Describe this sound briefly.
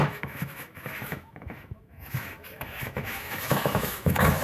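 German Shepherd puppy playing with and chewing a flip-flop on a hard floor and a cardboard box: irregular knocks, scuffs and cardboard rustling, quieter for a couple of stretches.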